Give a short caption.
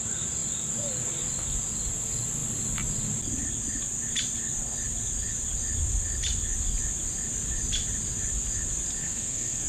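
A steady, high-pitched insect chorus in the woods.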